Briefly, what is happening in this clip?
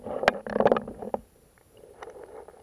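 A person wading in sandals through a shallow pebbly riverbed, heard from just under the water.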